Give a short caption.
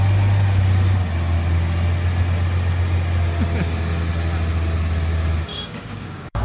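Mercedes-Benz Unimog diesel engine running steadily under load.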